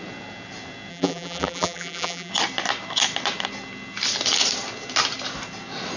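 Paper Kinder Surprise toy instruction leaflets crinkling as they are handled and stood up on a table: a string of short crackles and clicks starting about half a second in, with the loudest crinkle about two-thirds of the way through.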